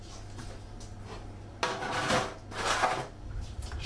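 Kitchenware being handled: a metal baking tray lined with greaseproof paper and a spoon and bowl, with a rustling, scraping clatter for about a second midway. A steady low hum runs underneath.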